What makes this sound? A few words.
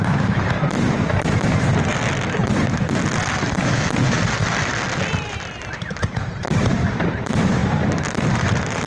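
fireworks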